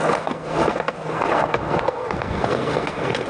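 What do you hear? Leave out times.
Skateboard wheels rolling over concrete, a steady rough rumble broken by clicks and clacks of the board as the rider pushes along.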